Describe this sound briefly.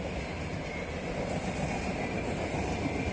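EP20 electric locomotive and its double-deck passenger coaches passing at speed.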